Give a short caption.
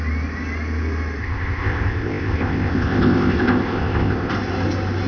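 Heavy diesel dump truck engines running, swelling under throttle several times.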